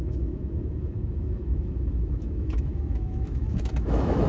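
Van driving on a wet road, heard from inside the cabin: a steady low rumble of engine and road noise. About three and a half seconds in, a louder hiss sets in over it.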